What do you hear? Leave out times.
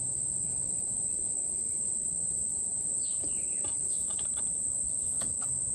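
Outdoor insect chorus: a steady, high-pitched insect drone.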